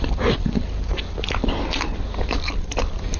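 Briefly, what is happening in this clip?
Close-miked eating: a person biting into and chewing a large soft cream-filled pastry, with wet mouth sounds and soft crunches.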